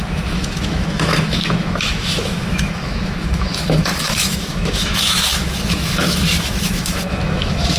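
Paper pattern peeled off a piece of leather, then a small hand blade trimming the leather edges in short scratchy strokes, over a steady low hum.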